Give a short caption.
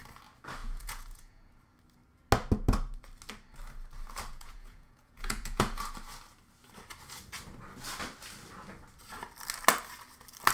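Plastic shrink wrap and card packaging being torn open and crinkled by hand, a run of short crackles and sharp clicks.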